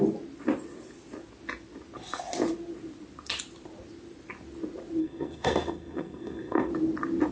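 Soft, close mouth sounds of eating fruit yogurt off a metal spoon: wet smacks with a few sharp clicks, the loudest about three and a half and about six seconds in.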